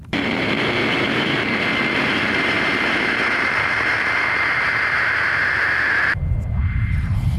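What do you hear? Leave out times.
A low rumble that swells and fades.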